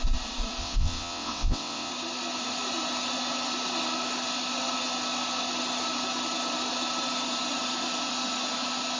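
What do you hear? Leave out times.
Schaublin lathe running steadily while a tool faces down a small brass nut, an even motor hum and hiss with a few constant tones.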